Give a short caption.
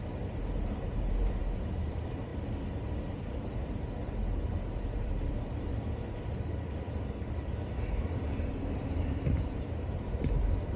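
Metro train running underground: a steady low rumble.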